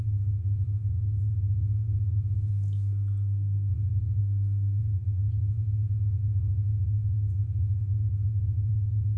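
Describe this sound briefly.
Electric fan running with a steady low hum.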